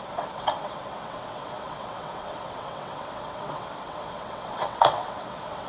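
Low steady hiss of room tone with two brief clicks, a faint one about half a second in and a louder one near four and a half seconds in.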